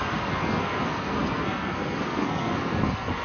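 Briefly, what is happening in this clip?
Highway traffic passing alongside: vehicles go by one after another in rising and falling swells of tyre and engine noise, over a steady rumble of wind on the microphone.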